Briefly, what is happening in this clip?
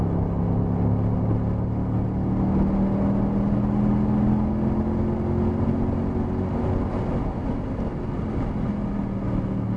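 Car engine under hard throttle heard from inside the cabin.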